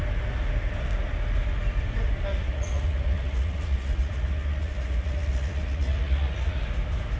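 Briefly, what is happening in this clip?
Steady low rumble of the Santorini Palace high-speed ferry's engines running under way, heard inside a passenger lounge.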